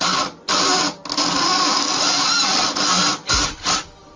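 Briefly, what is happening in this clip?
An electric drill turning a 5 mm bit into a brass cap, cutting through it to reach the Allen screw beneath.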